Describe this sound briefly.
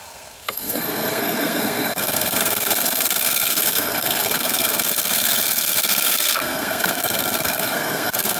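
A turning tool cutting into a glued-up wooden disc spinning on a wood lathe.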